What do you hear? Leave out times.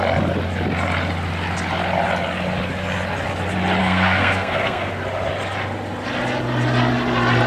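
Supermarine Spitfire Mk I's Rolls-Royce Merlin V12 engine and propeller in display flight.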